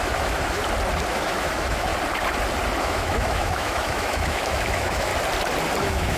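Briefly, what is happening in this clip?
Shallow, rocky river flowing steadily over stones, with water splashing and sloshing around a man crouched in the current. A low, uneven rumble runs underneath.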